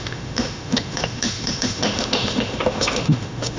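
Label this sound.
metal clicks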